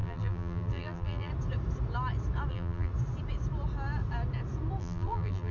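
Steady low rumble of road and engine noise inside a moving car's cabin, with bits of voice over it.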